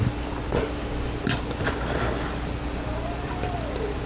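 A few faint clicks as a power plug is pushed into a Raspberry Pi and its cable handled, the clearest about a second in and at one and a half seconds, over a low steady hum. A faint tone rises and falls just before the end.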